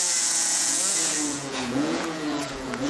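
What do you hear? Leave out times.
Racing kart engine revving over and over.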